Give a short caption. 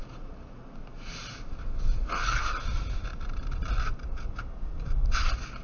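Thick mixed-media paper sliding and rubbing against a cutting mat and under the hands as it is folded, in several brief swishes.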